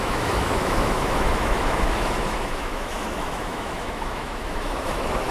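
Ocean waves washing on a shore, a steady hiss that swells about one and a half seconds in and then eases back.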